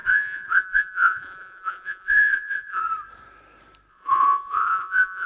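A whistled tune, its notes held and sliding, sometimes two at once, with short sharp clicks between them and a brief break about three and a half seconds in.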